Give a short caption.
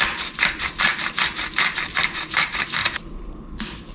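A metal spoon stirring and beating yogurt sauce in a small stainless steel bowl: two long spells of quick clinking strokes against the bowl, with a few scattered taps between them.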